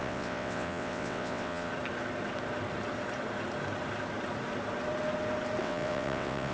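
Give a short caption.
Steady patter of rain, with the low, even hum of a heavy-haulage lorry's diesel engine running underneath.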